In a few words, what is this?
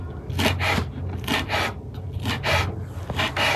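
scraping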